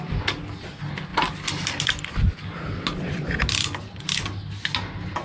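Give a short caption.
Ratchet wrench clicking in short, irregular runs as bolts are undone, with scattered sharp metal clinks.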